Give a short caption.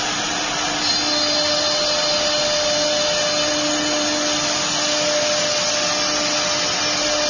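Three-spindle CNC wood router cutting a wooden door panel: the spindle motors give a steady high whine over the noise of the bits cutting wood.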